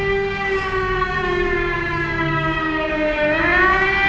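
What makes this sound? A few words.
air raid siren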